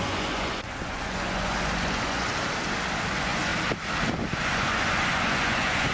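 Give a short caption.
Road traffic with London buses' engines running and passing by, their low engine tones swelling and fading, with some wind on the microphone.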